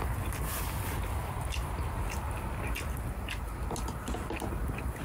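Wood campfire crackling faintly, with irregular sharp pops.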